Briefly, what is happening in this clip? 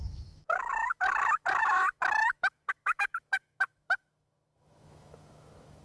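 Osceola wild turkey gobblers gobbling.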